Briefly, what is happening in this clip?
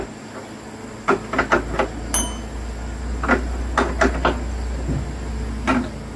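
Irregular metallic clicks and knocks of tools and parts being handled inside a wooden machine frame: a dozen or more sharp taps at uneven intervals.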